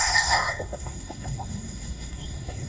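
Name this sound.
chicken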